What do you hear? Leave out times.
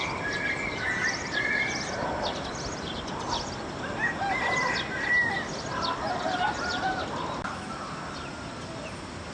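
Outdoor village ambience: a steady hiss with a couple of faint clicks early on.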